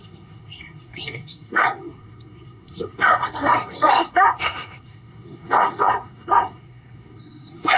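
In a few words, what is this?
dog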